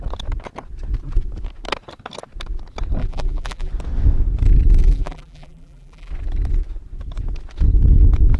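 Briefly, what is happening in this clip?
Repeated clinks and knocks of metal bolts, nuts and frame parts being handled and fitted as the table is bolted back together, with long stretches of low rumble.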